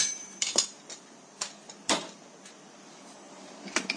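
Metal clicks and knocks of a Canon iR6000 copier's paper feed assembly being refitted into the cassette bay by hand. A sharp clack with a short metallic ring comes just after the start, a firmer knock about two seconds in, scattered lighter clicks between, and a quick run of clicks near the end.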